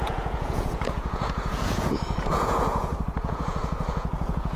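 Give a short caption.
Motorcycle engine idling with a steady, rapid low putter, joined by a few light knocks and clatter.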